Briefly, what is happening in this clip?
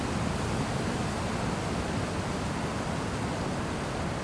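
Wind blowing across the microphone.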